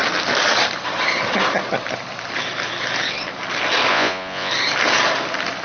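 An Alaskan Malamute tearing at Christmas wrapping paper with her teeth: irregular bursts of paper crinkling and ripping.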